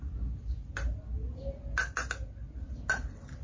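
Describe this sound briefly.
Toy plastic fruit and vegetables being cut with a plastic toy knife on a plastic cutting board: clicks and clacks of hard plastic, with several short rasping rips as the halves, held together by hook-and-loop pads, are pulled apart.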